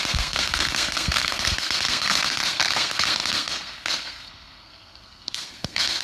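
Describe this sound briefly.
Ground firework fountains spraying sparks: a loud, steady hiss packed with rapid crackles.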